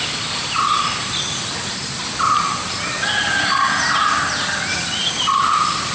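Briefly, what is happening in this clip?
Birds calling in open countryside.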